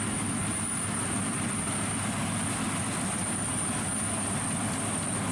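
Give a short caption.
World rice combine harvesters running steadily while harvesting: the diesel engine and the threshing and cutting machinery make a continuous mechanical rattle and drone.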